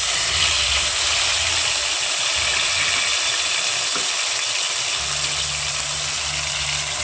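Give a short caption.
Marinated chicken drumsticks frying in hot coconut oil in a pan: a steady sizzling hiss.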